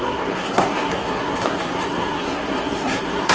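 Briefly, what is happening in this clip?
Great Dane puppies playing on a tile floor.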